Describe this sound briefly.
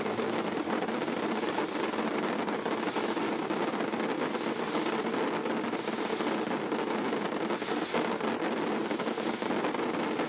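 Fireworks display going off: a dense, unbroken crackling of many small reports, steady and loud with no pause.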